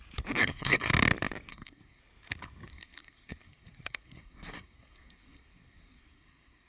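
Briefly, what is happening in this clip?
Water splashing and sloshing in irregular bursts as someone wades a shallow, rocky stream, with scrapes and knocks close to the microphone.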